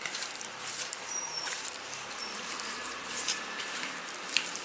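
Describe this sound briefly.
Hand squishing and mixing a wet spice paste of chilli powder, ginger-garlic paste, cornflour and oil in a plastic bowl: irregular wet squelches and small clicks of fingers against the bowl.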